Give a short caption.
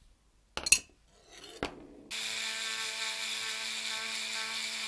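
A few light taps and one sharp knock.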